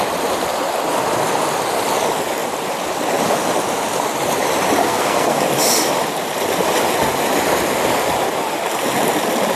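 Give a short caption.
Sea waves washing against the shore rocks: a steady rushing surf with no pauses.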